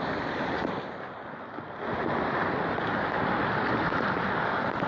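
Steady hiss of heavy rain and water running on the road, with irregular sharp clicks and pops over it, the loudest about a second in and near the end.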